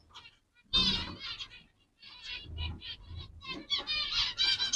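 Zebra finches calling: a string of short chirps, broken by two brief pauses in the first two seconds and growing busier in the second half.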